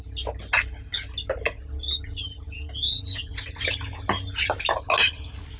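Two small cardboard retail boxes for Baseus micro USB cables handled in the hands: faint light taps, clicks and scrapes as they are picked up and turned over, with a sharper knock about four and a half seconds in.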